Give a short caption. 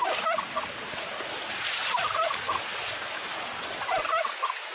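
Turkey calling in short, repeated clucks over a steady background hiss.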